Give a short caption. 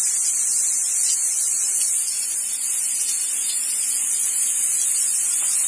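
Leaking hose hissing.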